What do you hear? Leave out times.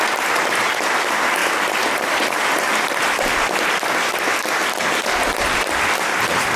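Sustained applause from a large audience, a dense even clapping that eases off gradually.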